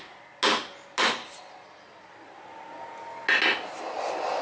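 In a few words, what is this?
sander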